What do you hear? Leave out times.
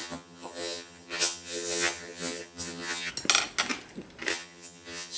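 Chopsticks and a fork clicking against ceramic plates in short, irregular taps, with the crunch of crispy Vietnamese roast pork (heo quay) being bitten and chewed.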